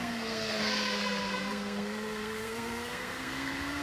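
Onboard sound of a 2008 GP2 race car's Mecachrome 4.0-litre V8 accelerating down a straight: an upshift right at the start drops the engine pitch, which holds fairly level and then climbs steadily through the second half.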